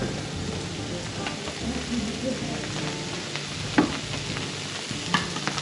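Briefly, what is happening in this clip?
Omelettes frying in pans on a gas burner: a steady sizzle.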